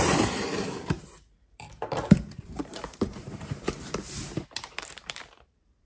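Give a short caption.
Shopping packaging being handled: plastic wrap and a paper bag crinkling and rustling, with thunks as packs and a boxed kitchen scale are set down on a table, in short separate bursts.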